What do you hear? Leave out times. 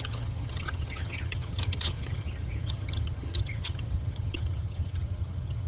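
Soft dry crackling and rustling, busiest in the first two-thirds.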